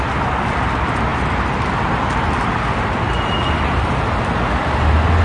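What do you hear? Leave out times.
Boeing 737 MAX jet airliner taking off and climbing out, its engines at takeoff thrust.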